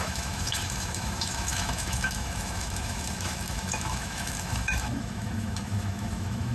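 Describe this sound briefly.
Flour-coated fish slices frying in a small saucepan of hot oil, sizzling steadily.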